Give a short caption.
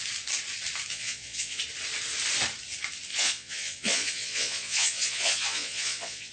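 Tissue paper crinkling and rustling as a small wrapped packet is pulled open by hand.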